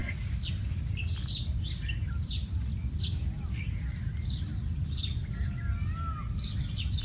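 Outdoor ambience: a steady high insect buzz with birds calling in short, scattered chirps, over a low rumble of wind or handling noise.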